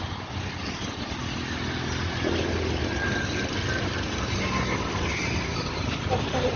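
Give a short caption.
Riding a motorcycle through town traffic: steady wind noise on the microphone over the engine and the surrounding vehicles.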